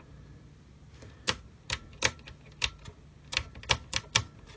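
Uniden CB radio's channel selector knob being turned, clicking about a dozen times at uneven spacing, starting about one and a half seconds in, over a faint low hum.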